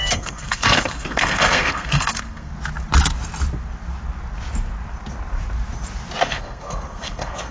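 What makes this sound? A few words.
car chime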